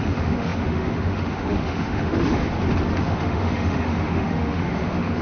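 Shuttle bus driving at speed, engine and road noise droning steadily inside the cabin, with a brief thump about two seconds in.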